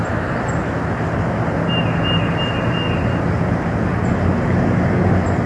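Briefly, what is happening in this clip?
Outdoor ambience.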